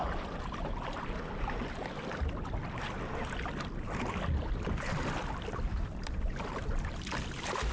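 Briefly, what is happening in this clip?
Choppy seawater slapping and sloshing irregularly against a fishing kayak's hull, with wind buffeting the microphone.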